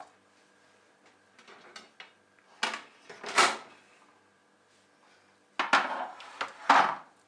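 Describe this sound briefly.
Kitchen cookware clattering in a few separate bursts with quiet between: a heavy pot of baked beans handled and set down on a metal tray, and a fork clinking and scraping against a stainless steel bowl.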